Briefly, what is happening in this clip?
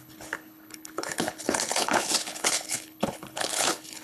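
Plastic shrink-wrap being torn off a Panini Limited football card box and crumpled in the hands: a run of crackling rips and rustles.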